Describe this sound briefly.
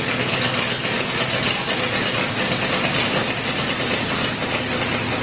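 Ford flathead V8 in a Model A hot rod coupe starting up: a few faint clicks.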